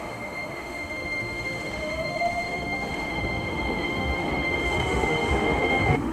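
Hankyu electric train moving through the station platform: a steady high-pitched squeal with a motor whine rising in pitch about two seconds in, over a low rolling rumble. The sound cuts off abruptly near the end.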